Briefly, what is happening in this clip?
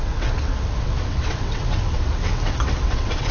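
A paintbrush dabbing and brushing oil paint onto a stretched canvas, heard as faint, irregular little taps and scratches over a steady low background hum.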